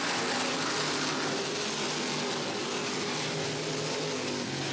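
Several dirt-track stock cars racing together, their engines running hard with overlapping engine notes that shift up and down in pitch as the cars go through the turns.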